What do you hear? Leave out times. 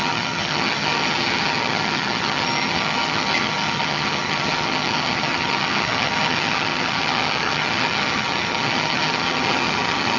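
Air conditioner's compressor and fan motor running steadily during refrigerant charging after a filter drier replacement: a loud, even hum with several steady tones.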